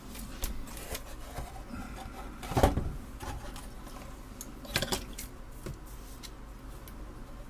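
Scattered light clicks and knocks of small tools and parts being handled at a soldering bench, the two loudest about three and five seconds in.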